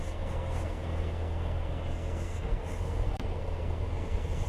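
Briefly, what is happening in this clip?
Motorcycle running along at a steady pace, its low engine hum held steady under wind and road rush.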